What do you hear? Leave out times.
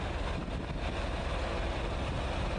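John Deere 4050 tractor's six-cylinder turbocharged diesel running steadily at low engine speed as the tractor drives slowly.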